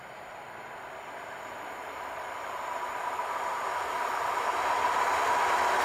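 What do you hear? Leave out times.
EN57 electric multiple unit approaching and passing.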